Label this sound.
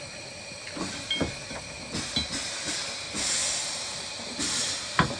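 steam locomotive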